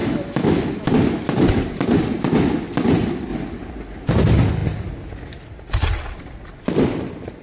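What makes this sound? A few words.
fireworks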